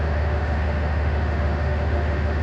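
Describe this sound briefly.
Diesel railcar's engine idling while the train stands at the station, heard inside the passenger cabin as a steady low hum.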